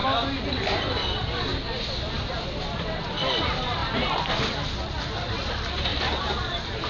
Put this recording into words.
Walking in the traditional market, Indoor and outdoor markets